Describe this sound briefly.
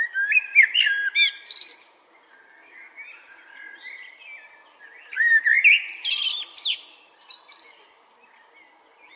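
Common blackbird singing: three phrases of fluty warbling, each ending in a high squeaky twitter, with quieter notes between them.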